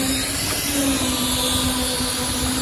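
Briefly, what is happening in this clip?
Diesel engine of a truck-mounted concrete pump running steadily under load, its pitch sagging briefly a few times.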